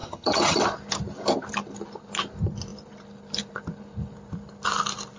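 A person chewing crisp deep-fried fry bread close to the microphone: irregular crunches and clicks of biting and chewing.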